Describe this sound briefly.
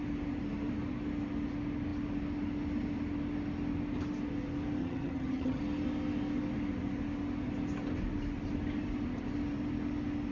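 Cat 320 excavator's diesel engine running steadily, heard from inside the cab as a constant hum and low rumble.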